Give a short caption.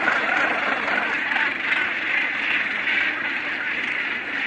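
Northern gannet colony: thousands of birds calling at once in a dense, steady din.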